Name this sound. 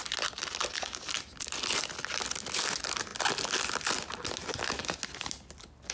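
card pack wrapper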